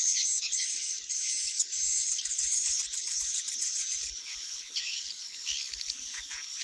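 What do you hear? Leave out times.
Swiftlets twittering.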